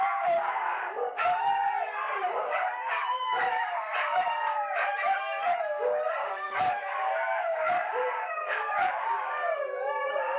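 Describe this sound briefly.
Siberian huskies howling.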